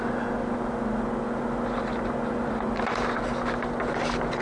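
Sheets of printed paper and acetate rustling as they are handled, with a short crackle about three seconds in and a few softer rustles near the end, over a steady low hum.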